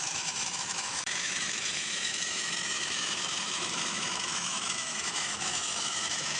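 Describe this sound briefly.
Battery-powered Trackmaster toy tram's small electric motor and plastic gears whirring steadily as it runs along the track, with a whine that wavers slightly in pitch.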